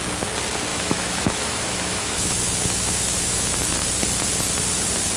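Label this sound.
tape hiss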